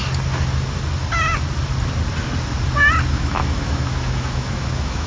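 Young tabby cat meowing three times, short high meows spaced a second and a half to two and a half seconds apart.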